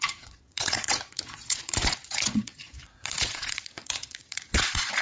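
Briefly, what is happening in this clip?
The wrapper of an L.O.L. Surprise Mini Sweets toy package being torn and peeled open by hand, with crinkling and rustling in irregular bursts.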